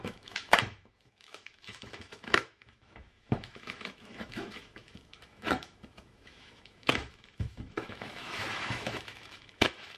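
Scissors cutting through the packing tape and cardboard of a shipping box, with about half a dozen sharp snaps and some scraping. Near the end, clear plastic wrapping crinkles as a bagged plush toy is pulled out.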